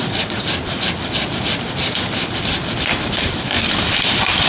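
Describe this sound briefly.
Handsaw cutting through bay tree wood in quick, rhythmic back-and-forth strokes.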